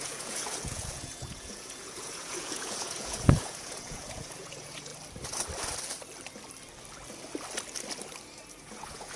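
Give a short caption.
Shallow stream water trickling and sloshing over rocks as a stick probes through it, with several dull thumps.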